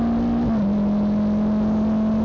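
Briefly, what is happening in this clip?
Race car engine at full throttle, heard from inside the cockpit. It climbs in pitch through the gears.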